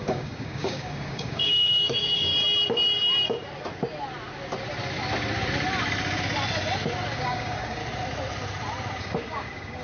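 Butcher's cleaver and knife striking a wooden log chopping block while cutting lamb-head pieces: scattered single knocks, about eight in all. A vehicle horn sounds for about two seconds near the start, over street noise and background voices.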